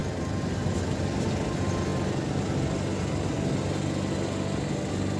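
Small wooden boat's engine running steadily at a constant pitch.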